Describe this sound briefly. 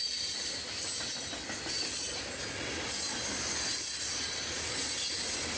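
Union Pacific freight train cars rolling past: a steady din of steel wheels on rail with scattered clacks and a faint high-pitched wheel squeal.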